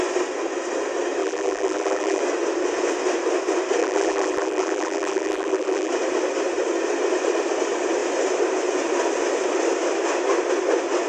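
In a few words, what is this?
freight train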